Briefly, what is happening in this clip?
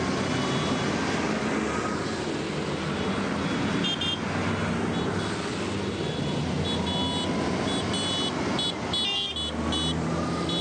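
Tractor engines running one after another as tractors move off, the low engine sound rising and falling as different machines take over, with short horn-like toots at a few points.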